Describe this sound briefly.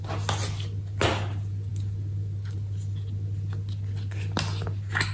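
Plastic containers and craft items being handled on a table.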